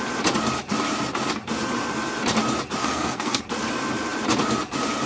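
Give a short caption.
Printer printing continuously: a steady mechanical whir broken by many brief pauses.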